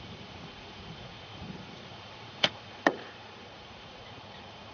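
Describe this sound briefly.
An iron striking a golf ball.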